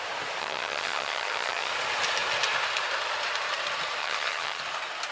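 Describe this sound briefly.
Model trains running on the layout track.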